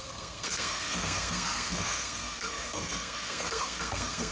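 Tomato-onion masala with freshly added coriander and mint frying and sizzling in oil in a pressure cooker pan, stirred with a steel spoon that scrapes and clinks against the pan. The sizzling grows suddenly louder about half a second in as the stirring starts.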